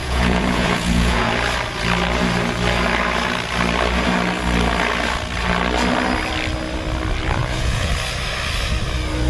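Henseleit rigid-rotor radio-controlled model helicopter flying high-speed passes, its motor and rotor whine running continuously and rising and falling in pitch as it goes by.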